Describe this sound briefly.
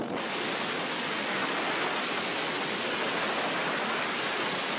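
Paramotor engine and propeller running steadily in flight, a droning tone with a few brief knocks.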